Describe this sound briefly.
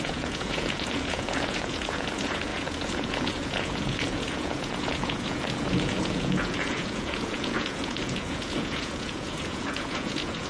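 Steady rain falling: an even hiss full of individual drops ticking.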